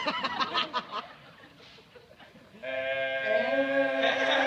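Men's voices singing one long held note together, with a slight waver, starting about three seconds in; it is the opening note of a comic sung prologue. Before it, in the first second, comes a quick burst of short sharp sounds.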